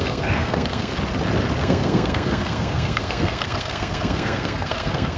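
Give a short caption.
Heavy wind buffeting on the camera's microphone from a fast bicycle descent, with the tyres crunching and rattling over a gravel road in scattered short knocks.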